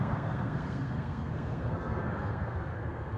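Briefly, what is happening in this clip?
Mitsubishi automated people mover train running past on its elevated guideway.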